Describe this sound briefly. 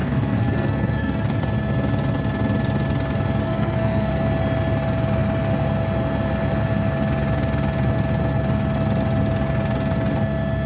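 Helicopter in flight, heard from inside the cabin: a loud, steady drone of rotor and engine with a constant whine on top.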